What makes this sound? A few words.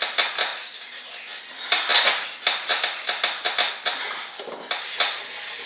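hand sanding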